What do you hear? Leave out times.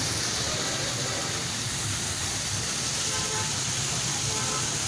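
Strong flow of water pouring down a stacked-stone garden waterfall and splashing into a pond: a steady, loud rushing splash.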